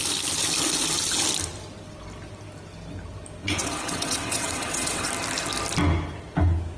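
Push-button tap on a ceramic washbasin pressed twice: each time water runs into the basin for about two seconds and then stops abruptly. The second run ends with a thump, followed by another thump about half a second later.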